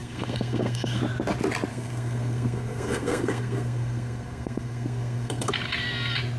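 Scattered light clicks and taps, with a cluster of sharper clicks about five and a half seconds in as the computer mouse clicks the software's Capture button, over a steady low hum. A brief high-pitched sound follows just after six seconds.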